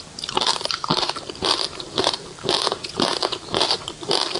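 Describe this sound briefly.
Close-miked chewing of frozen passion fruit pulp with its seeds.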